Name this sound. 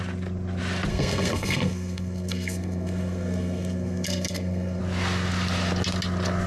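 boat motor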